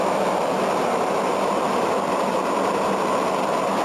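Window-type air conditioner running with a steady, even mechanical hum, switched on while still wet after heavy rain.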